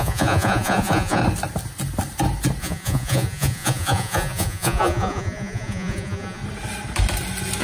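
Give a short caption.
Vermicelli and condensed milk being stirred and scraped in a nonstick pan.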